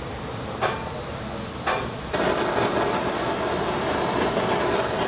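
Two sharp clicks, then a hand-held butane blowtorch flame comes on about two seconds in and keeps up a loud, steady hiss as it toasts cut gem lettuce.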